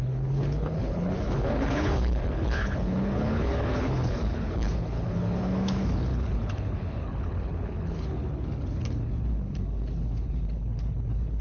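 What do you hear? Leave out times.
BMW N55 turbocharged inline-six in an E46, heard from inside the cabin while the car accelerates. The engine note climbs in pitch several times in quick succession, dropping between climbs.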